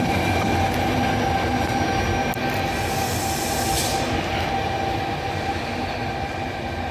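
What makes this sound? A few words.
electric locomotive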